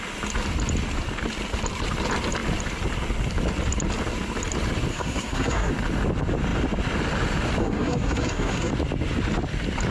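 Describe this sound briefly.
Steady, heavy wind noise buffeting the microphone of a camera riding along on a moving mountain bike, with low rumble from the ride.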